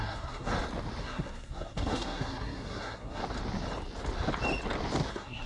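Cube Two15 downhill mountain bike ridden fast down a dry, bumpy dirt trail: tyres on loose dirt and the bike rattling and knocking over the bumps, over a steady rumble of wind on the microphone. Two brief high chirps sound near the end.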